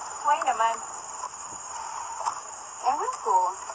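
Steady high chirring of crickets, with two brief voice sounds, one about half a second in and one about three seconds in.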